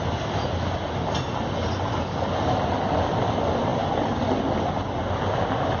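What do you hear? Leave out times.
Empty bauxite freight wagons rolling past on the rails: the steady rumble of steel wheels over the track.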